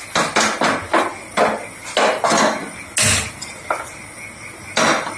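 Sharp clicks and metal knocks, about nine in all, as a steel kadai is handled on a gas stove and the burner is lit under it. The loudest knock comes about three seconds in.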